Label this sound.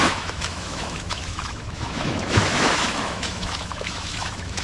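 waves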